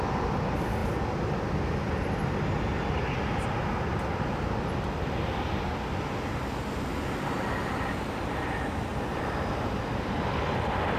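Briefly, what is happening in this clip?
Jet engines of an Airbus A320-family airliner landing and rolling out on the runway.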